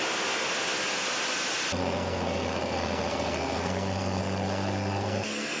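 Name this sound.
tractor engine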